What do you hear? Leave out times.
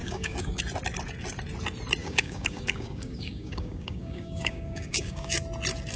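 Golden snub-nosed monkey eating leafy greens close to the microphone: frequent short, sharp clicks of chewing and handling leaves, over a steady low background rumble.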